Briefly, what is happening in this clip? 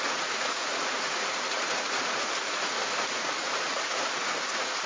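Heavy rain falling steadily on shallow wetland water, an even hiss with no let-up.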